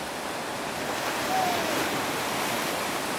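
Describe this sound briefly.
Ocean surf.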